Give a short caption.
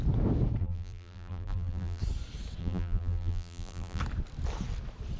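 Gusty wind buffeting the microphone, rumbling and coming and going.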